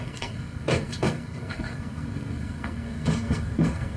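A few light clicks and knocks as a tape measure is handled and set down on a table: two sharper clicks about a second in, two more near the end.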